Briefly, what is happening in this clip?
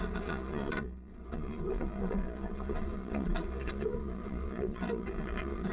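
Off-road vehicle's engine running steadily at low speed while crawling over rocks, with a couple of sharp knocks from the rough trail.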